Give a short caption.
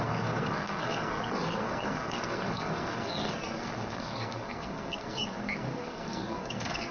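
Small garden birds calling with many short, high chirps and twitters, scattered through a steady outdoor background. Sharp clicks come here and there.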